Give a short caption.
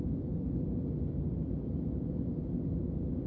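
Steady cabin noise of a Lufthansa Airbus A320neo in flight, heard from a window seat behind the wing: an even, unbroken low rumble of its Pratt & Whitney PW1100G geared turbofan engines and the rushing air around the fuselage.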